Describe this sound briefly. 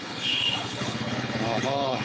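Motorcycle engine running nearby with a fast, steady low putter that grows louder, amid the voices of a busy street.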